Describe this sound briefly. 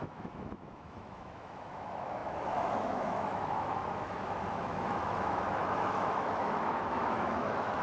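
Road traffic on the highway with wind on the microphone.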